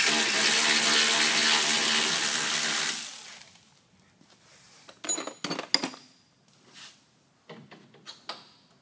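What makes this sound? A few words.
power ratchet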